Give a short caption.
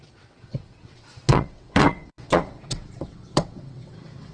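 Heavy cleaver chopping on a round wooden chopping block.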